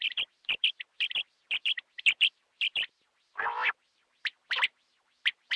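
Common quail calling: a quick series of short, sharp, high notes, mostly in pairs or threes, with one longer call that reaches lower about halfway through.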